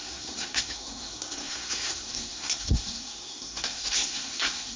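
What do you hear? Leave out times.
Macaques shifting and foraging in dry leaf litter: scattered crackles and light clicks.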